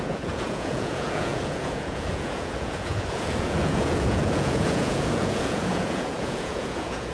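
A steady rush of wind on the microphone and sea, swelling into a louder, deeper gust for a couple of seconds about halfway through.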